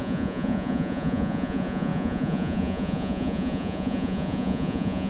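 Steady low hum with an even hiss of background noise, unchanging throughout, with no distinct sounds on top.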